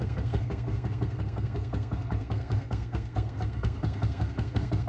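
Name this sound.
tractor engine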